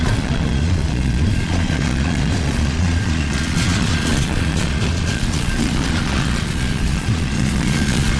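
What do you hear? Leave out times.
Double-stack intermodal freight train passing close by: a steady heavy rumble from the rolling cars, with irregular clicks and clacks of wheels over rail joints and a thin steady whine above.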